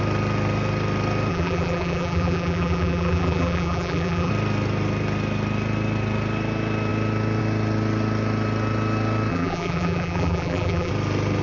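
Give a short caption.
Walk-behind lawn mower's 159 cc single-cylinder engine running steadily while the mower is pushed across grass, with small shifts in its note as the load changes.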